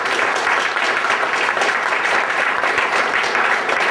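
Audience applauding: many hands clapping together in steady, loud applause.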